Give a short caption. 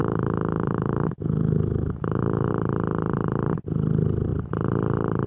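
Domestic cat purring close to the microphone, a steady low purr in long breaths with short gaps between them. A few sudden breaks mark cuts from one purring recording to another.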